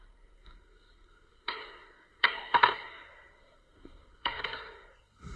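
Metal handles of a butterfly knife (balisong) clacking during flipping: several sharp clicks, each ringing briefly, with a quick cluster of three in the middle. A dull low thump comes near the end as the knife is caught closed.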